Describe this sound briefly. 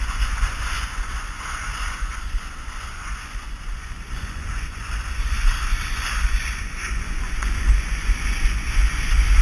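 Wind buffeting a helmet-mounted GoPro Hero 2 as it rides downhill, a low rumble under a steady hiss of snow scraping beneath the rider's edges.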